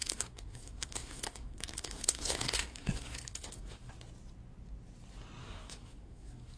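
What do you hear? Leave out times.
A stack of trading cards being flipped through by hand, the card stock sliding and scraping against itself in papery rustles.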